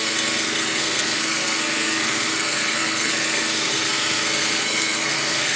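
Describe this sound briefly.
Hydraulic pump of a concrete compression-testing press running steadily, a constant mechanical hum with a regular throb, as it loads a concrete test cube to failure.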